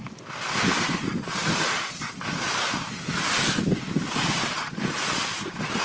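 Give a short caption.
Wind buffeting the microphone during a ski descent.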